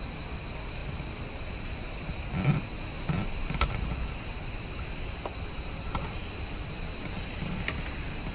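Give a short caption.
Night insects trilling steadily in two high, unbroken tones.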